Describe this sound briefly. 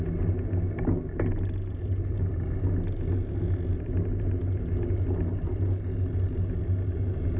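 Onboard sound of a scooter engine running steadily at an even cruising speed, a continuous low drone.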